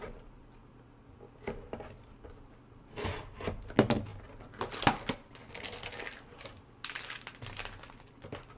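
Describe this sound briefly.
Plastic shrink wrap on a trading-card hobby box being slit and pulled off, crinkling and tearing in irregular bursts.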